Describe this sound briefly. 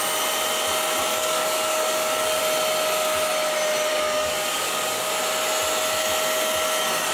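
Hoover CleanSlate portable carpet and upholstery cleaner running steadily: a constant motor whine over the rush of its suction as it sprays and extracts water from fabric upholstery.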